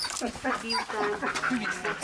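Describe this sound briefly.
People talking, with a Dobermann's vocal sounds mixed in among the voices.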